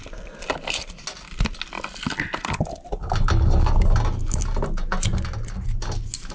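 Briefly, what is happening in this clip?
A silicone sphere mold being flexed and pulled off a cured epoxy resin ball by hand, giving scattered clicks and crackles.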